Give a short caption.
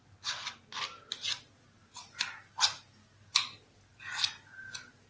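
Metal ladle scraping and stirring thick lemon pickle in oil around a nonstick kadai.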